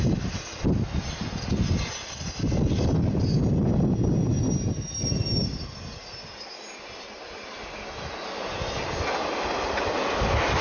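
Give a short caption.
Double-stack intermodal freight cars of a CSX train rolling past on a curve: a steady rumble with wheels clacking over the rail joints. Thin high flange squeal comes and goes above it.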